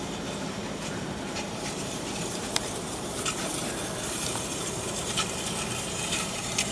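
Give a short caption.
A steel block rubbing on a spinning circular saw blade in a homemade friction tester.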